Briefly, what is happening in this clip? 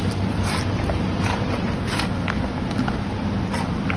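Giant panda biting and chewing a piece of apple close up.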